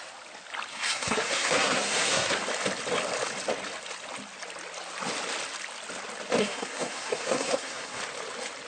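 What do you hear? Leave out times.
Water splashing and sloshing.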